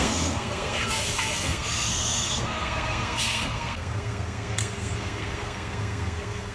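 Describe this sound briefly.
Metal lathe cutting a brass valve-handle part: the cutting tool hisses over a steady machine hum.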